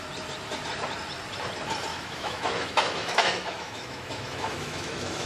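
Telehandler forklift's diesel engine running as the machine drives over rough ground, with a few sharp metal clanks and rattles about two and a half seconds in.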